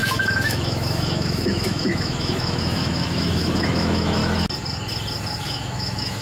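Crickets chirping in a steady pulse, about five a second. A low hum runs underneath and cuts off abruptly about two-thirds of the way through, and a brief rapid run of high chirps comes right at the start.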